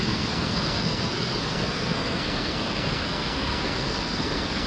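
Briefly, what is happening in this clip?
Steady, loud rush of fast-flowing floodwater in a storm-swollen river at a cave, unbroken throughout.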